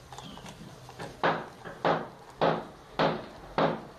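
Siamese cat lapping water from a thin stream running from a tap: a sharp splash about every half second, starting a little over a second in.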